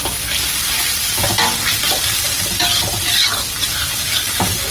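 Chili spice paste frying in oil in a wok, sizzling steadily, while a spatula stirs it and scrapes against the pan in scattered clinks.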